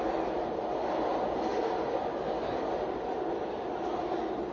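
SEPTA Market-Frankford Line Bombardier M-4 subway car running at speed, heard from inside the car. It makes a steady, loud rumble of wheels on rails and running gear.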